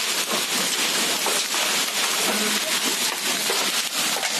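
Heavy rain with hail pelting a concrete courtyard: a steady hiss thick with sharp ticks of hailstones striking the ground.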